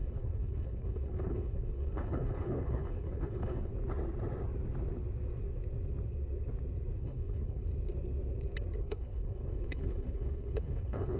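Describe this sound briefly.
Steady, loud low rumble of riding a bike.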